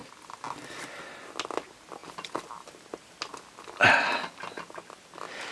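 The serrated edge of a small plastic toy tool sawing and scraping at a plastic toy figure's body, making irregular short clicks and rasps, with one louder rasp a little past three and a half seconds in. The edge does not cut through.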